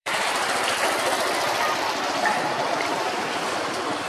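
Steady, even rushing outdoor background noise, starting about a quarter second in after a brief dropout to silence.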